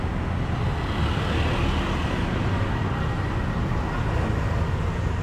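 Road traffic noise: a steady low rumble of passing vehicles, swelling slightly about one and a half seconds in.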